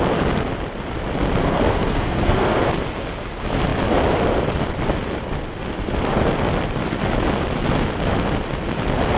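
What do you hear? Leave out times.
Wind buffeting the microphone of a camera carried aloft on a windy day: a loud, rumbling rush that swells and eases in irregular gusts.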